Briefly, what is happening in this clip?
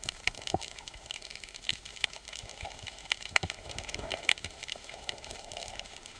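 Water heard with the camera under the surface.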